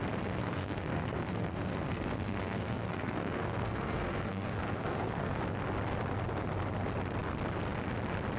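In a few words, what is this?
drone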